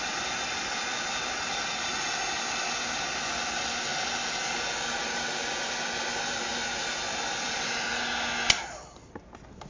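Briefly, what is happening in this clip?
Hand-held hair dryer blowing steadily with a faint motor hum, drying wet chalk paste.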